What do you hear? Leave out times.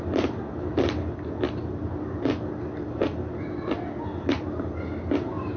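Close-up chewing of a chunk of Seversky edible chalk.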